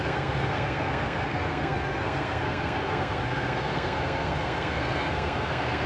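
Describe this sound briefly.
Heavy diesel farm machinery running steadily under load, a continuous engine drone.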